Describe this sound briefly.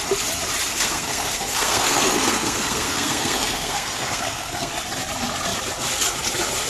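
Water pouring and splashing steadily into a wheelbarrow tray of sand, flooding the sand to wash cricket eggs out of it.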